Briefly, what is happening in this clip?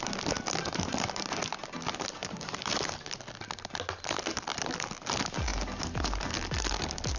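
A crinkly snack wrapper rustling and crackling in irregular bursts of crinkles as hands work at it, trying to get a cookie out of the package.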